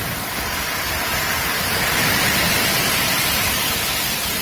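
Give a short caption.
Ocean surf.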